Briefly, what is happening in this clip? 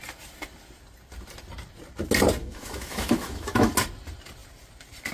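Hand tools and metal parts knocking and clattering as they are picked up and moved about on a workbench, with rustling between the knocks.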